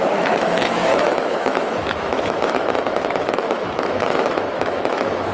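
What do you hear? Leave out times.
Fireworks display: a dense, continuous barrage of aerial shells bursting, with many sharp bangs over steady crackling.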